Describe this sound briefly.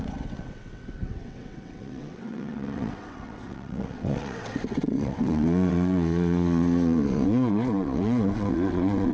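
Sherco 125 enduro motorcycle engine under a rider, revving up and down in quick changes over rough trail.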